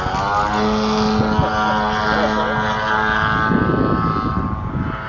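Engine and propeller of a large radio-controlled MXS aerobatic model plane running at a steady, even pitch as it flies past, fading slightly about three and a half seconds in before picking up again.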